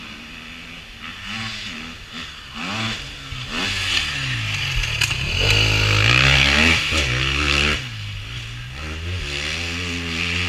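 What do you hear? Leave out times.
Husqvarna FE 250 four-stroke single-cylinder dirt bike engine, heard from the rider's helmet camera, revving up and down as it rides the track, its pitch rising and falling again and again.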